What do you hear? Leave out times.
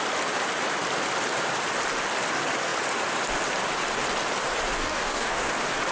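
River water rushing and babbling steadily.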